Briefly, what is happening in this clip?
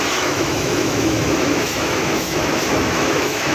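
High-pressure washer spraying the underside of a car on a lift: a continuous loud hissing rush of spray, with the washer's machine running.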